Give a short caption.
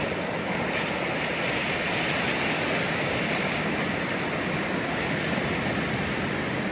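Ocean surf washing over and around shoreline rocks.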